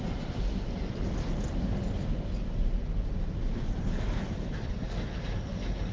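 Container wagons of a Class 66-hauled freight train rolling past close by: a steady, loud rumble of steel wheels on the rails.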